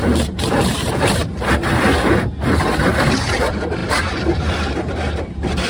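Water spray hitting the car's windshield and body, heard from inside the car during the car-wash pre-wash, over a steady low hum.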